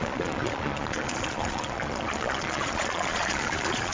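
A hooked trout splashing and thrashing at the surface of the water as it is scooped into a landing net, in quick irregular splashes.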